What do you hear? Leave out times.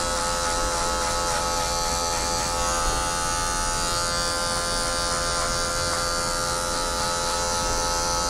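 Electric hair clipper fitted with a number 1 guard, running with a faint, steady buzz as it cuts a marking line into short hair.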